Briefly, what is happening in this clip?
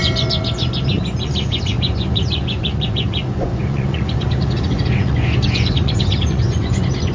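Caged songbird singing loudly in long runs of rapid trills.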